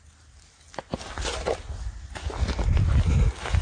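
Footsteps on stony, gravelly ground with low rumbling on the microphone from a handheld camera. After a silent first second there is a click, then the steps grow louder toward the end.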